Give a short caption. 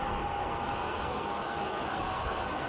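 Jet airliner running on the apron: a steady whine over a broad rumble.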